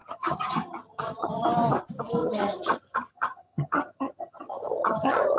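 Kadaknath chickens clucking, a run of short calls in quick, irregular succession.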